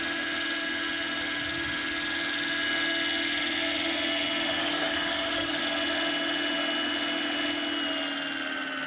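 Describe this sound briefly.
Radio-controlled scale Bell 429 model helicopter hovering, with a steady motor whine and the sound of its spinning main and tail rotors.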